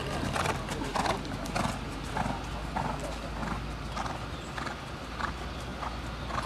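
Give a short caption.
A cantering horse's hoofbeats on sandy arena footing.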